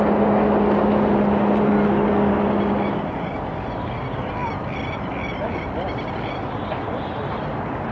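Outdoor waterside ambience: a steady low hum that cuts off abruptly about three seconds in, over constant rushing wind-like noise, followed by a run of faint high chirps.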